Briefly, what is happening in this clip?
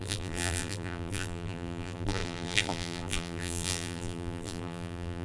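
Close-miked eating sounds: a person slurping and chewing instant spaghetti noodles.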